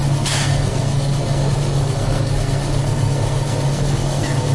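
Electric arc welding on steel motorcycle exhaust pipe: a steady electrical hum with a constant hiss from the arc, and a brief louder hiss about half a second in.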